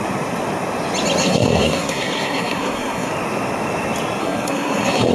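A wild gelding horse snorts twice, each a short low snort, about three and a half seconds apart. Faint bird chirps sound around the first snort.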